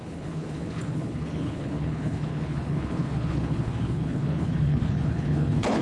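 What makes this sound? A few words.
machine hum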